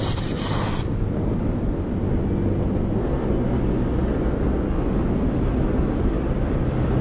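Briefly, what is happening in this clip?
Yamaha 155 cc single-cylinder motorcycle engine running at road speed under heavy wind rush on the microphone.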